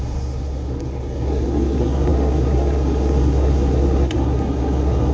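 Small generator engine running steadily with a low hum that grows louder about one and a half seconds in. A single short click sounds a little after four seconds in.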